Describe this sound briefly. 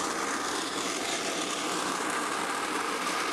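1920s McCormick-Deering burr mill grinding corn between its two steel discs.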